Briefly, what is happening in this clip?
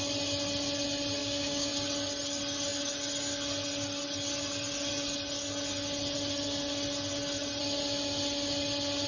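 Table saw running at a steady pitch while its blade rips a strip of mahogany fed along the fence.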